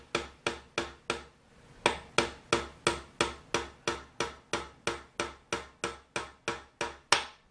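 A hammer tapping a small nail-like pin into the rear main bearing cap of a Ford 396 FE engine block, about three taps a second, with a short pause after the first second and a half. The last tap, near the end, is the loudest. The pin is being driven in to wedge the rear main side seal tight in the cap.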